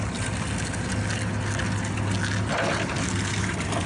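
2005 Yale ERP040 electric forklift driving and turning on concrete, with a steady hum, and a single knock about three seconds in.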